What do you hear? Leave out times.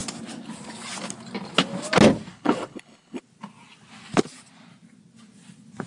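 Knocks and thumps inside a parked car as someone settles in and handles the car's fittings and the phone: about six sharp knocks.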